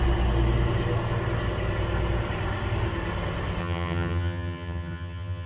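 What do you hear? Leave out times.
Cross-river ferry's engine running with a low rumble.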